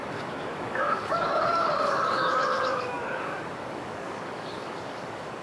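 A rooster crowing once, one long call of about two and a half seconds that starts about a second in and falls away at the end, with small birds chirping faintly.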